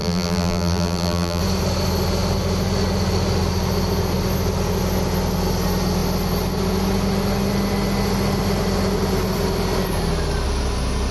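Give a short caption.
Caterpillar crawler bulldozer's diesel engine running steadily as the dozer pushes earth.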